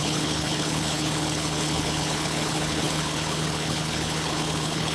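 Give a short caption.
Large truck's diesel engine running steadily while driving.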